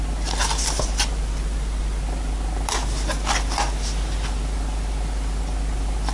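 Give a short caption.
Handling of a CD in a cardboard sleeve and plastic jewel case: scattered soft clicks and taps.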